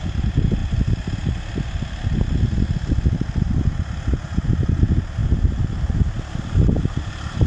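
Wind buffeting the microphone in uneven gusts, over the steady running of a small tractor's engine some way off as it pulls a furrowing implement.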